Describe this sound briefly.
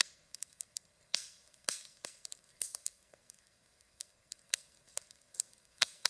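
Wood campfire crackling.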